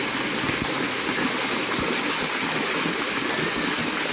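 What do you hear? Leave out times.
Steady, soft, rain-like hiss of outdoor winter ambience.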